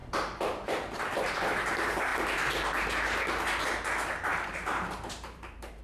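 Audience applauding. A few separate claps build quickly into full applause, which then tapers off near the end.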